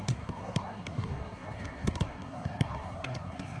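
Soccer balls being kicked and passed on artificial turf: a run of sharp thumps at irregular intervals, several balls struck in quick succession, with players' voices faint in the background.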